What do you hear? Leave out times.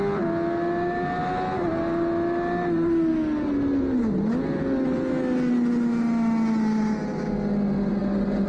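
2008 Suzuki GSX-R1000's inline-four engine at race pace, revving up and dropping in pitch with repeated gear changes, with sharp dips and recoveries into corners.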